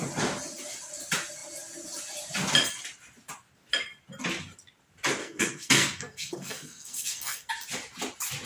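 A child eating noodles: small clicks and taps of a plastic spoon against a bowl, with chewing and slurping mouth sounds, quieter for a moment about halfway through.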